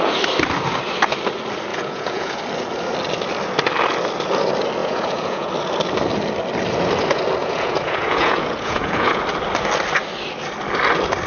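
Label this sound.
skateboard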